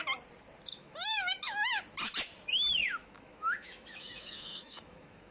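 Caged green parakeet calling: a run of short chirps and squawks that rise and fall in pitch, with a harsher, hissy screech about two-thirds of the way through.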